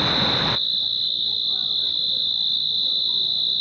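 Crickets chirring at night: a steady high-pitched trill with a fainter, higher band above it. A broad hiss under it drops away under a second in.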